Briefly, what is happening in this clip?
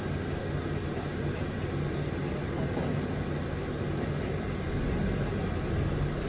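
Cabin sound of a Hino Blue Ribbon City Hybrid city bus under way: a steady low drone from the diesel-hybrid drivetrain over road noise.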